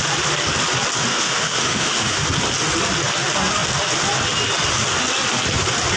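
Heavy, stormy rain pouring down, a steady dense hiss without a break.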